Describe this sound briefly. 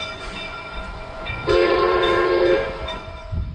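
Steam locomotive running with a steady rumble.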